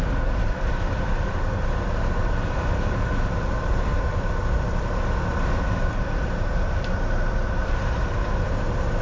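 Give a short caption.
Volvo semi truck driving at steady speed: a constant low rumble of engine and road noise with a faint steady whine over it.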